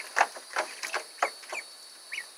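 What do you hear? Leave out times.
Ducklings peeping.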